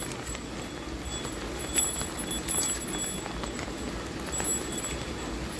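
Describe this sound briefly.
Light rain falling: a steady patter broken by irregular sharp taps of drops landing close by.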